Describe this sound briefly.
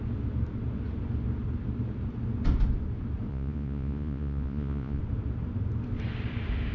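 Steady low rumble of a running carpet-cleaning extraction machine.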